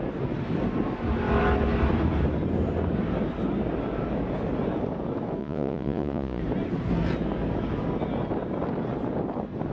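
Outdoor ambience of a busy parking lot: a steady low rumble of vehicles with wind on the microphone, and voices in the background.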